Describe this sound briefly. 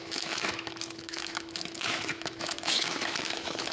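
The shiny foil wrapper of an Upper Deck Black Diamond hockey card pack is torn open and crinkled by hand.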